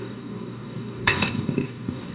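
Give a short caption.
Metal spoon stirring whole Brussels sprouts in a glazed ceramic bowl.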